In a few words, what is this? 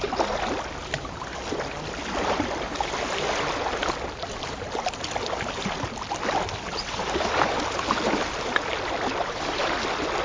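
lake waves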